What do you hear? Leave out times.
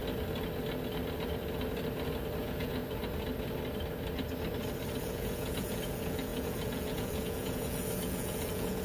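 Metal lathe running steadily while a small boring bar cuts the bolt-nose counterbore in the face of a threaded rifle barrel tenon.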